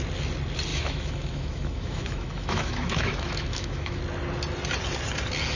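BMX bike rolling across pavement and dirt: a low steady rumble with a few light clicks and rattles, and one louder knock about three seconds in.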